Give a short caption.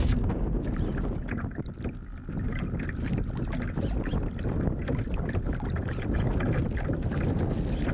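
Water rushing and splashing along the hull and over the deck of an RC Laser model sailing yacht heeled hard in choppy water, with wind buffeting the deck-mounted microphone.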